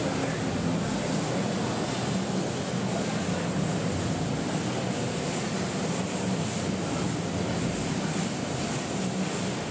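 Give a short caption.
Machinery of a corn-curl puffed-snack production line running: a steady, dense mechanical din from the conveyors and multi-layer belt oven, with a thin steady high whine over it.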